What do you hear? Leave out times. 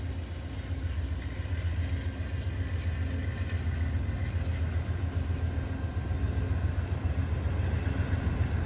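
Amtrak GE Genesis P42DC diesel locomotive running hard past a grade crossing while the crossing bell rings.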